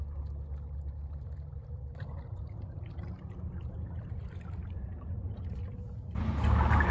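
Low, steady rumble of wind on a phone's microphone, with faint scuffs and small clicks of footsteps on rock. About six seconds in, a louder rush of wind or handling noise sets in.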